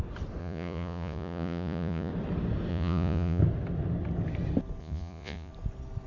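Wind rumbling on the microphone out on an open boat, dropping off suddenly about four and a half seconds in. A couple of sharp knocks follow as the fishing rod is set into its holder on the gunwale.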